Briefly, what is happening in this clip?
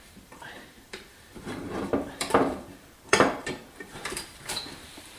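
Hand tools and metal parts clicking, clinking and knocking as an LS engine's exhaust manifold and pipe are fitted into a tight engine bay.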